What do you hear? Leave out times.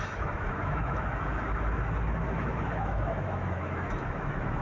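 Inside a vehicle driving in heavy rain: steady engine and tyre noise on the wet road mixed with the hiss of rain and spray, and the windshield wipers sweeping.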